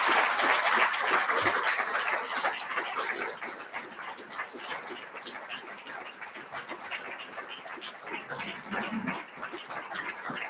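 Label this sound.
applause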